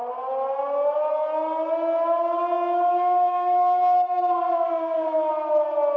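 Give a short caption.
A loud siren wailing.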